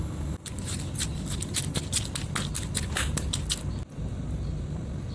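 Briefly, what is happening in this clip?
Stone pestle knocking in a stone mortar while pounding a chili and shallot spice paste.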